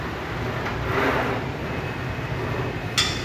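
Two sharp metallic clanks with a short ring, about half a second apart near the end: the Smith machine's barbell being racked onto its hooks after a set of chest presses.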